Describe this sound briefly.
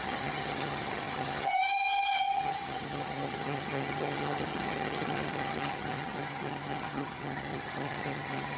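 Small steam locomotive running along the line, heard from its footplate: a steady beat of the engine and wheels on the track.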